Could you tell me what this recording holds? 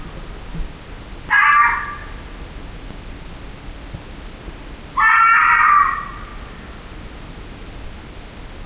Cri strident et rauque d'un renard, au milieu d'une nuit fraîche de janvier. Saison des amours.
Les commentaires sont aussi les bienvenus :-)
The shrill, hoarse cry of a fox, in the middle of a chilly January night. Love season.
Want to support this sound project?
Many many thanks
animal, cry, field-recording, foret, fox, french, nuit, plainte, renard